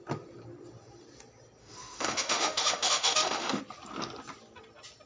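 Epson L3110 inkjet printer starting a nozzle check print: a click, then its paper feed and print-head mechanism clatters loudly for about a second and a half, followed by a few softer knocks.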